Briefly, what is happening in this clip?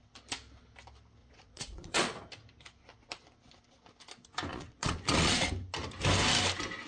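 Light clicks and knocks of metal parts being handled on a steel workbench.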